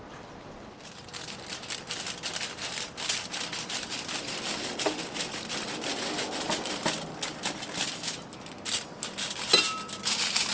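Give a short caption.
Serrated bread knife sawing through the crisp crust of a sourdough loaf, a long run of quick crackling, crunching strokes.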